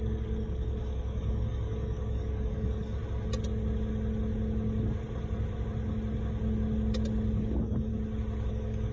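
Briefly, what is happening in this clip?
Engine idling steadily.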